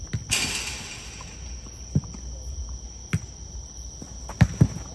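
Jokgu ball being struck during a rally: about five short, sharp thuds from kicks and bounces, roughly a second apart. Under them runs a steady high chirring of crickets, and a brief hiss comes about half a second in.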